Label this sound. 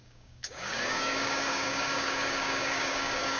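heat gun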